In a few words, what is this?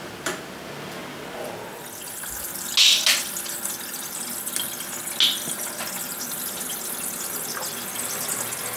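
sink tap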